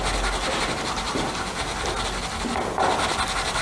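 Pencil scribbling faintly on paper, colouring in a cut-out paper heart, with one short tap about three seconds in.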